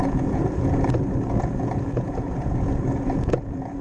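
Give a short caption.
Steady rumble and hum of a bicycle rolling along a concrete path.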